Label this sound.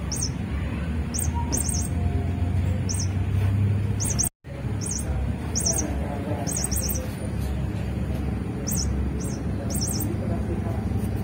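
bird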